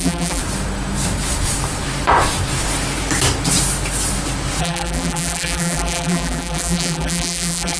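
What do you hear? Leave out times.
Hands dividing a block of pastry dough on an oilcloth-covered table: scattered soft rustles and small clicks.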